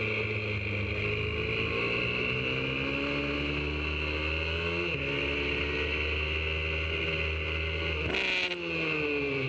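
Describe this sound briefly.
Single-cylinder engine of a YCF 125cc four-stroke pit bike running hard on a track, heard from on board. Its pitch climbs through the gears with a brief dip at each upshift.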